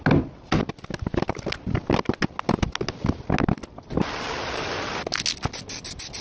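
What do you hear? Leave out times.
Hand-tool work on a wooden chest of drawers.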